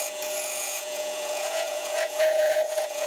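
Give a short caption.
1970s Coronet woodworking lathe running with a steady whine while a turning tool cuts a spinning ash blank. The cutting scrapes and hisses continuously, swelling and easing with each pass of the tool.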